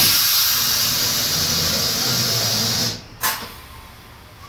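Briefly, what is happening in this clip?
Pneumatic screen-printing machine for woven sacks cycling.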